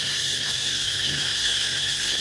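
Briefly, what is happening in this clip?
Insect chorus buzzing in a steady, high-pitched drone.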